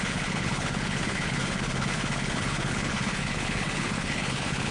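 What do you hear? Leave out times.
Go-kart engines idling steadily.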